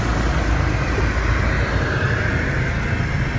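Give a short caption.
Iveco Stralis AS440S42 truck's six-cylinder diesel engine idling steadily.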